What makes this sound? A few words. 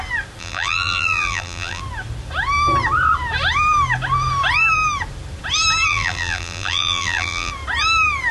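cat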